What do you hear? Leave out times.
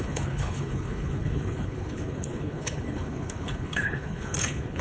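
Metallic ratcheting clicks as the cam gears on an Aprilia RSV4 V4 cylinder head are turned by hand to set the cam timing.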